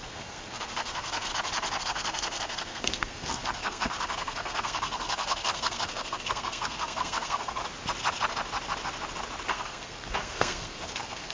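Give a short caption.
Pen tip scribbling on paper in rapid back-and-forth strokes, filling in a dark area of a drawing. The scratching comes in louder and softer spells.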